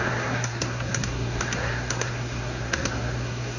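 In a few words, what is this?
computer clicks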